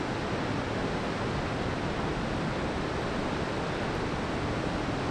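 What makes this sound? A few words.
ocean surf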